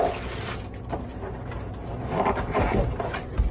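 Handling noise from a cardboard pizza box and a plastic food container: a few knocks and rustles as the container is moved aside and the box lid is lifted open.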